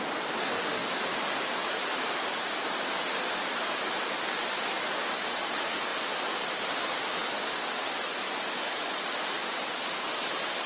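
Waterfall pouring down a rock face: a loud, steady rushing hiss of falling water.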